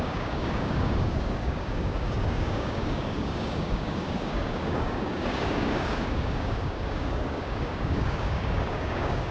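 Sea surf breaking and washing against a rocky shore, swelling louder about three and a half and five and a half seconds in, with wind buffeting the microphone.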